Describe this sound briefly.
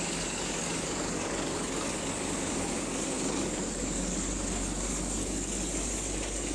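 Tractor-driven threshing machine running steadily under the tractor's engine: a constant loud mechanical drone with a steady high hiss, as the machine threshes crop and pours out grain.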